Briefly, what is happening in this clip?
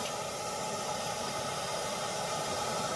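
Handheld gas torch with a brass nozzle burning steadily: a loud, even hiss of the flame playing on a copper pipe joint, heating it for soldering.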